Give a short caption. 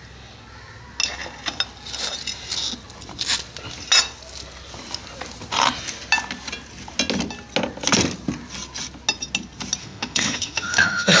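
A ceramic plate being handled over an old television's circuit board, giving scattered clinks and knocks.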